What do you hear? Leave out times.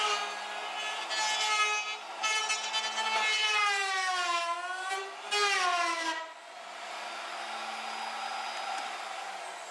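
Router running in a homemade router table while 2x6 tongue-and-groove decking is fed past the bit to recut its groove.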